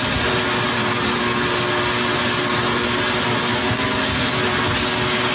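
Shop-Vac 10-gallon wet/dry vacuum running steadily, its hose nozzle held to the collar of a paper vacuum bag and sucking the dust out of it: a steady rush of air over a constant motor hum.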